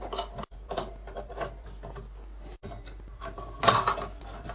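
Steel bandsaw blade being worked by hand back onto the wheels of a small bandsaw: scattered light clicks and taps as the blade knocks against the wheels and housing, with a louder clatter about four seconds in.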